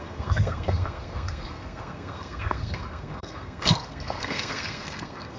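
Background calls of birds and poultry, scattered short chirps, with one sharp knock about three and a half seconds in as vegetables are handled in a steel colander.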